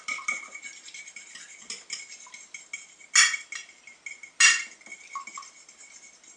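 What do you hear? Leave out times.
Fork whisking beaten eggs, water and hot sauce in a baking dish: rapid small clinks of the tines against the dish.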